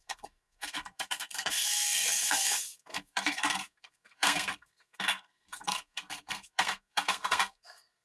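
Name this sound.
electric screwdriver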